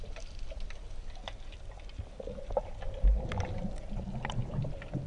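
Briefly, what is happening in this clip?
Sea water sloshing, splashing and bubbling around a swimmer's action camera as it moves underwater and breaks the surface with the swim strokes.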